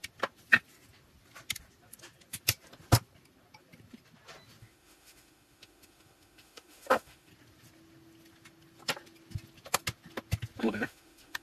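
Sharp clicks and light clinks of plastic housing, cells and hand tools as a lithium-ion battery pack is worked apart by hand. They come irregularly and bunch together near the end, as the block of 18650 cells is lifted from its case. A faint steady hum runs under the last few seconds.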